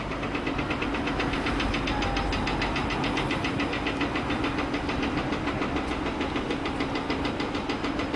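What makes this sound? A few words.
engine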